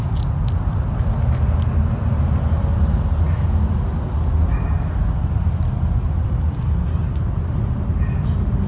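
Crickets trilling steadily in one continuous high-pitched note, over a low rumble.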